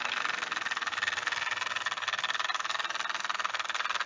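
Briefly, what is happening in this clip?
Lionel 249 O-gauge toy steam locomotive's electric motor and gears running steadily as it pulls its tender around plastic-roadbed three-rail track: a continuous whirring hum with a fast, fine clicking from the wheels and gearing.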